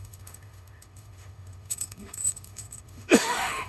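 Metal collar tags and leash clip jingling as an Australian cattle dog jumps up, then near the end a loud whine from the dog, bending up and down in pitch.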